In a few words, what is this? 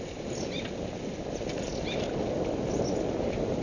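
songbirds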